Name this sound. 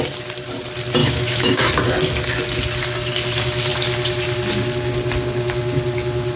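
frying food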